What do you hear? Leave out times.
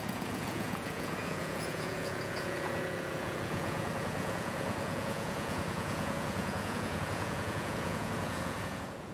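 Old farm trucks' open single-cylinder diesel engines chugging steadily as they drive past, with motorcycle and car traffic around them.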